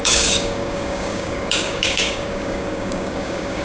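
A metal spatula clinking and scraping against a stainless steel bowl and a small glass dish while thick gel serum is scooped out, with a few sharp clinks, three of them close together around the middle.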